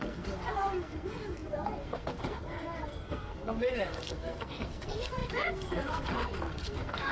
Stroomi Beach Tallinn, Carlo binaural walk
recording from the Sonic Surveys of Tallinn workshop, May 2010
Tallinn, Estonia, 21 May, 16:26